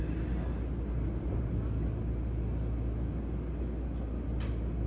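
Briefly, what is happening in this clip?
Running noise inside a Yokohama Municipal Subway Blue Line 3000S car in a tunnel: a steady rumble of wheels on rail with the hum of its Mitsubishi IGBT-VVVF-driven motors, scattered rail clicks, and a couple of faint, slightly falling whines.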